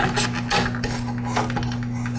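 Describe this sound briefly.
Insulated wires being pulled and handled against a plastic handle housing: scattered light clicks, taps and rustles.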